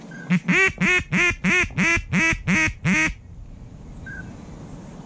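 A duck call blown in a quick, even run of about nine loud quacks, a mallard hen-style greeting call.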